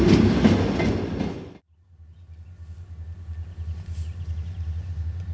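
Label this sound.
freight train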